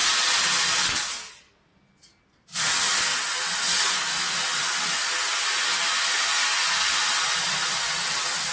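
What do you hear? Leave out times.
Steady hiss of a 1 kW fiber laser cutting head's gas jet cutting through 4 mm stainless steel pipe.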